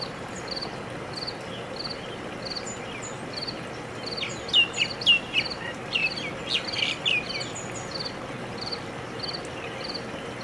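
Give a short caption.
Outdoor bird and insect ambience over a steady hiss.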